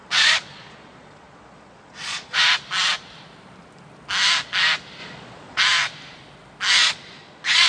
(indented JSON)
{
  "title": "Lac de Robertville, Belgique, Waimes, Belgique - Eurasian Jay near the lake",
  "date": "2022-01-06 16:00:00",
  "description": "Screaming and echoing.\nGeai des chênes\nGarrulus glandarius\nTech Note : Sony PCM-D100 internal microphones, wide position.",
  "latitude": "50.45",
  "longitude": "6.11",
  "altitude": "507",
  "timezone": "Europe/Brussels"
}